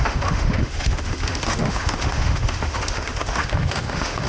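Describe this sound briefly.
Mountain bike riding over a rough dirt trail: wind buffeting the microphone in a heavy rumble, over a constant rattle of knocks and clicks as the bike and tyres hit rocks and roots.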